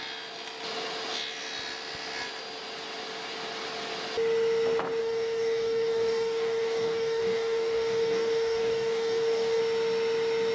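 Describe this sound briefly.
Ridgid table saw with a dado blade stack cutting rough tenons in African mahogany: the saw's motor hums steadily while the stacked blades chew through the wood on each pass.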